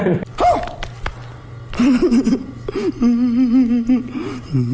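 Brief laughter, then from about two seconds in a man's exaggerated comic crying wail that wavers up and down in pitch in long drawn-out sobs.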